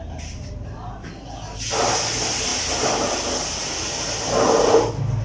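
Water running from a tap for about three seconds, starting and stopping abruptly, as food is rinsed before cooking.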